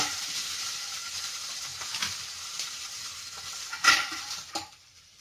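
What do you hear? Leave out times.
Hot mustard-oil tempering with fenugreek seeds sizzling steadily.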